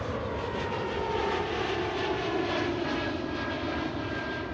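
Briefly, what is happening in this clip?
Twin-engine jet airliners climbing out after takeoff, heard one after the other.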